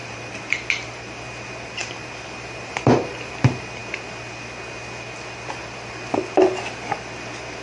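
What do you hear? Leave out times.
Scattered clicks and knocks of a plastic bottle and its screw cap being handled.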